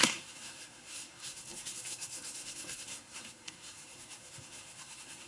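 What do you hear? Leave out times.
A cotton pad is rubbed back and forth over the printed key-contact pads of the Casio VL-1's keyboard circuit board.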